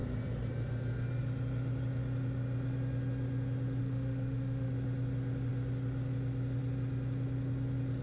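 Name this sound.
truck engine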